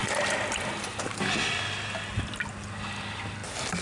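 Swimming-pool water sloshing and trickling, with a faint steady low hum underneath.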